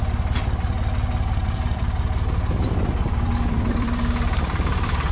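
Hattat 4x4 tractor's diesel engine running steadily, with an even, rapid firing pulse.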